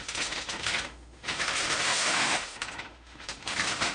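Thin protective wrap being peeled off a new MacBook Pro and crumpled, a loud crinkling in three spells with two short pauses.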